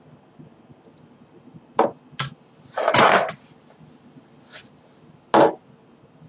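A few wooden knocks and clatters of objects being handled on a hard surface: two light knocks, then a louder cluster about halfway through, and a last knock near the end.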